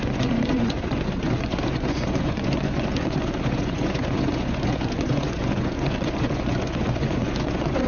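Rain falling on a car's roof, heard from inside the cabin: a steady hiss with scattered drop taps.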